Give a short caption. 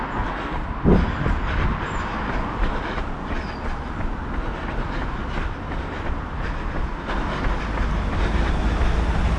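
Traffic on a wet city street: a steady low rumble with vehicles swelling past.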